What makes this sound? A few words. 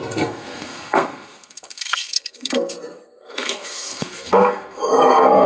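bench vise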